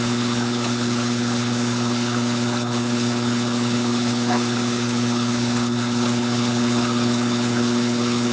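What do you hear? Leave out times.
Strauch Mad Batt'r electric drum carder running, its motor giving a steady, even hum.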